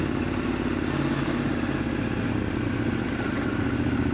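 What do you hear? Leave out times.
Triumph Scrambler 1200 XC's parallel-twin engine running under way, its revs rising and falling several times with brief dips between pulls.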